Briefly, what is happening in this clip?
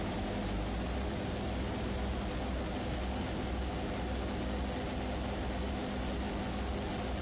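Diesel tractor engines run flat out under heavy load as two tractors chained back to back pull against each other in a tug-of-war: a loud, steady engine noise.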